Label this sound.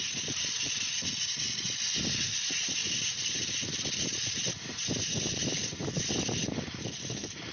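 blow torch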